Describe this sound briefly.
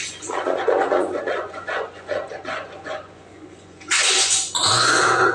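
A woman hawking and clearing her throat while brushing her teeth, gurgling through a mouthful of toothpaste foam: a series of harsh, rough bursts.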